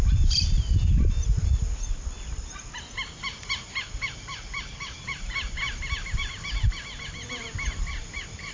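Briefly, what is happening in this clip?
A steady high insect drone.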